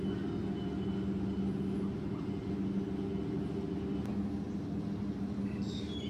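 Steady low engine drone with a constant hum. Near the end, birds start chirping over it.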